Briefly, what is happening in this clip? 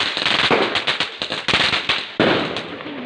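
Aerial fireworks going off.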